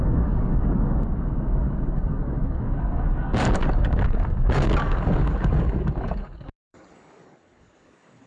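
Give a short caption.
Dashcam sound from a car driving on a wet road.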